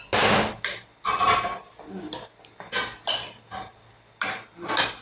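Metal spoon stirring sweet potato strips through thick batter in a ceramic bowl, scraping and clinking against the bowl in irregular strokes, the loudest just after the start.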